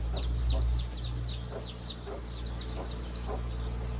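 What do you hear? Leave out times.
Chickens clucking on a farm against a steady low rumble.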